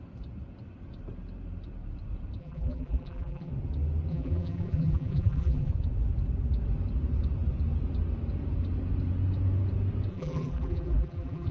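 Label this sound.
siren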